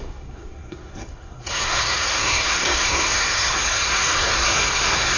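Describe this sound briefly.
Cordless drill spinning a wire brush against the drill press's rusty steel spindle shaft to strip the rust.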